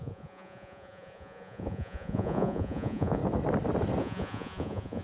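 Tao Tao Hellcat 125's 125 cc single-cylinder four-stroke engine running as the mini bike rides up the street and passes close by. Its steady engine note is covered about one and a half seconds in by loud wind rumble on the microphone.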